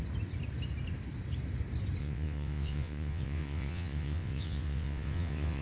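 A cat eating dry kibble from a stainless-steel tray: faint crunches and light clicks scattered over a steady low outdoor rumble.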